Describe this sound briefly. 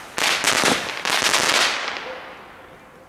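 Lesli Schnuffelhase, a small F2 consumer firework battery, firing its final shots: several sharp bursts in quick succession.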